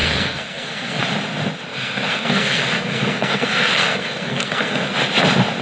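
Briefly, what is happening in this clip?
Cloth rustling as fabric is twisted and a garment is handled, with a few short sharper knocks.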